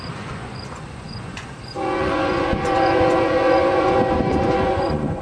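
Air horn of an approaching CN freight locomotive sounding one long blast of about three seconds, a steady multi-note chord that starts about two seconds in and cuts off near the end. Crickets chirp steadily underneath.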